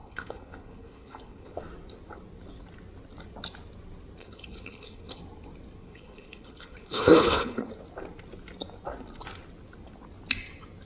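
Close-up chewing and biting of oven-baked rotisserie chicken eaten by hand, with small wet mouth clicks scattered through. A brief loud noise breaks in about seven seconds in.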